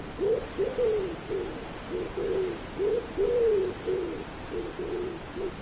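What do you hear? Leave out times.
An owl hooting in runs of short notes over a steady wind hiss.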